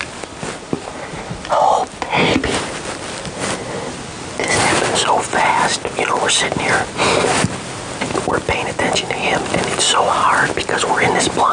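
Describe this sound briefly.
A man whispering in a low, hushed voice, on and off.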